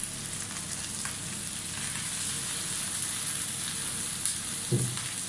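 Oil sizzling steadily in a stainless steel pan of sautéing garlic, onion, ginger and green chilies as raw fish slices are laid in on top. There is a short low thump about four and a half seconds in.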